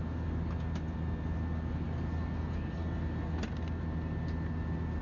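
Steady cabin drone of an Airbus A320-232 in flight: engine and airflow noise, strongest in the low range, with a faint steady whine above it and a few faint clicks.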